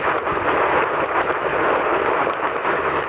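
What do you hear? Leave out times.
Steady, even rush of sea surf, with no single wave breaks standing out.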